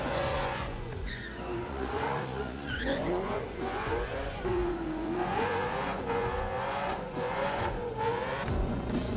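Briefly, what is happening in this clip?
Drift car on track, its engine revving up and down over and over through a slide, with tyre squeal.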